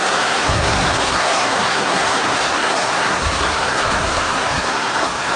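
Crowd applause, a dense even clatter of many hands that slowly fades.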